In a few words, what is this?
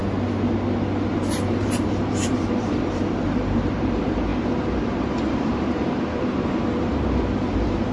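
machinery hum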